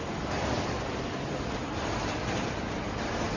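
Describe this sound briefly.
A steady rushing noise throughout.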